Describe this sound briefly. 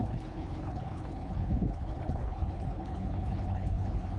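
Water pouring steadily, with an even low mechanical hum underneath.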